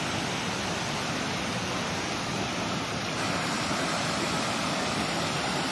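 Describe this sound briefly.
Loud, steady rush of water, as from a mountain river or waterfall.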